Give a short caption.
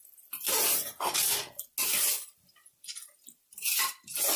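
Steel spoon stirring a thick kurma in an aluminium pressure cooker, scraping and clinking against the pot's sides in bursts.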